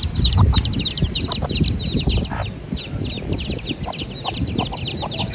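A brood of young chicks peeping rapidly and continuously, high cheeps about four a second, with a hen giving short clucks now and then.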